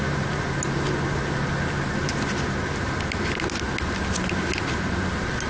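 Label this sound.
fly-tying tools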